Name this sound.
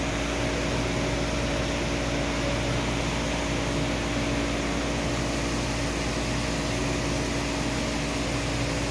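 machinery hum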